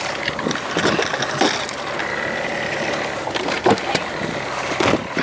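A handful of sharp knocks and rattles as gear and fittings are handled on a small boat's deck, over a steady wash of wind and sea.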